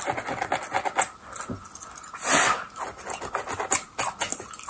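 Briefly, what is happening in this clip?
Close-miked ASMR sounds.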